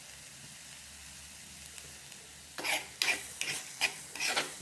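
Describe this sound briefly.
Shredded cabbage stir-frying in a pan.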